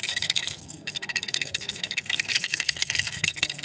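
Hand-held plastic toy rattle being shaken: a fast, dense stream of small plastic clicks that breaks off briefly about a second in, then resumes.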